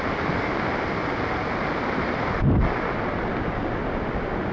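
Torrent of muddy floodwater rushing, a steady, even rush of water noise. A brief low thump on the microphone comes a little past halfway.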